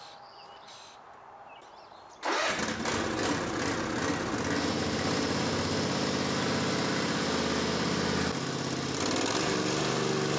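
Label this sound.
lawn mower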